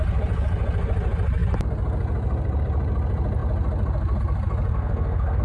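Yamaha boat engine idling steadily with a low, even pulse. There is one sharp click about one and a half seconds in.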